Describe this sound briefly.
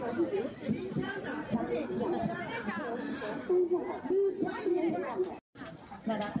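Several people talking in a busy market, their speech overlapping and not clearly made out.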